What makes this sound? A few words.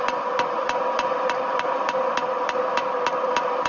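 hammer on anvil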